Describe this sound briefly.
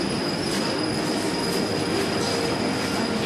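Small hard wheels rolling steadily over a smooth tiled floor, a continuous rumbling noise with a faint, thin, high whine running through it.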